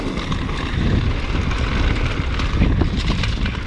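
Downhill mountain bike rolling fast over a dirt trail: wind rushing over the microphone, tyres rumbling, and the bike rattling with many short clicks.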